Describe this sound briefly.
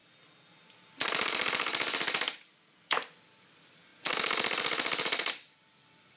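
A bank of nitrous and fuel solenoids (two Nitrous Pro Race nitrous solenoids, an Edelbrock fuel solenoid and a large trash-can solenoid) being pulsed together by a nitrous progressive controller under a load test.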